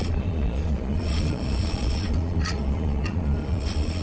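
Portable butane camping stove being handled with its gas cartridge fitted, giving a couple of light clicks about two and three seconds in over low background noise.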